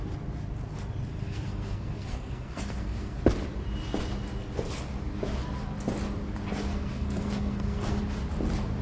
Walking inside the Invalidovna building and leaving to the park outside.
Prague, Czech Republic, 16 June 2011